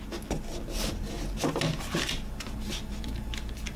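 A paper CD booklet being slid back into a clear plastic jewel case: paper rubbing on plastic, with a few sharp clicks and taps of the case near the middle.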